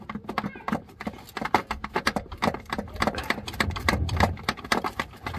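Irregular knocks and clatter of a loosened VW T4 starter motor being wiggled and worked out of its mounting by hand, metal against metal.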